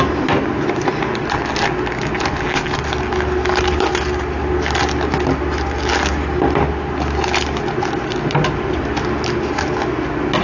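Crinkly plastic packaging crackling and clicking in irregular snaps as a small Shopkins blind basket is unwrapped and opened by hand, with scissors snipping into a foil blind bag near the end.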